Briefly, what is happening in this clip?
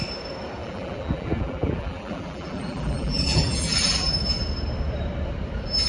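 Class 156 diesel multiple unit pulling out along the platform, its underfloor diesel engines giving a steady low rumble while its wheels squeal in short high-pitched bursts several times on the curving track.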